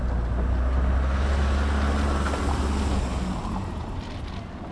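A Mercedes-Benz Vito van's engine running close by as the van overtakes. The low rumble is loudest in the first three seconds and fades as the van pulls ahead.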